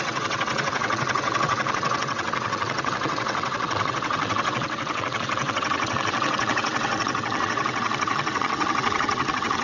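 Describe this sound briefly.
Homemade model single-cylinder engine running steadily: a syringe piston worked by a crank from a ball-bearing wheel, belt-linked to a small DC motor. It makes a fast, even rattle with a steady whine.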